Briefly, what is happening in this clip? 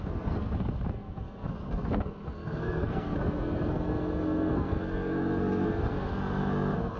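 DKW RT 125/2 motorcycle's single-cylinder two-stroke engine running under way, first at steady revs with the pitch sagging slightly.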